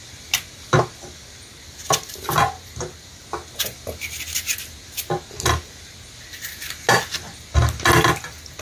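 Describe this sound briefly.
Knife peeling a chocho (chayote) by hand over a metal bowl: faint, scattered scrapes and clicks of the blade at irregular intervals.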